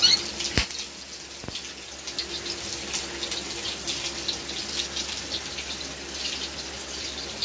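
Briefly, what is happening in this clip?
Hot cooking oil sizzling and crackling steadily in frying pans, with potato slices and breaded chicken pieces frying.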